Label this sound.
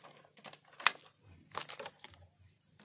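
frying, knife chopping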